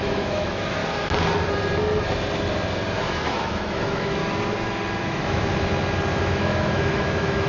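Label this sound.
excavator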